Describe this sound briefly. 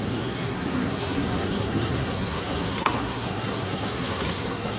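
Mercedes-Benz OH 1626 coach's diesel engine running steadily as the bus moves slowly across a gravel terminal yard.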